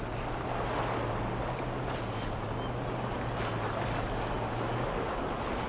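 Waves and surf washing against rocks, with a boat's outboard engine running as a steady low hum that drops away about four and a half seconds in.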